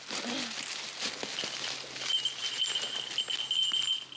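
Hawk tearing into a freshly killed squirrel: a run of sharp cracks and snaps as it rips and breaks the carcass. A thin, steady high whistle sounds for about two seconds in the middle.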